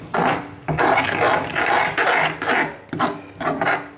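Metal spoon scraping and stirring thick gravy around a metal kadhai in repeated strokes, about two a second, as milk and cream are mixed into the masala.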